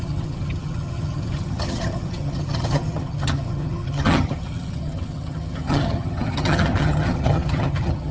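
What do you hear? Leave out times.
Heavy diesel engine running steadily under load, with scattered knocks and clatter, as a JCB 3DX backhoe loader digs and dumps mud into a tractor trolley.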